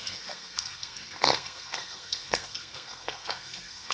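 Monkeys making short, sharp squeaks and mouth clicks, about two a second, the loudest about one and a half seconds in.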